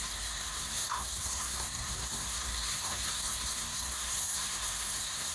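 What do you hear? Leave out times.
Pork belly strips sizzling steadily in their own fat on a hot cast-iron pot lid, with scattered sharp pops and crackles.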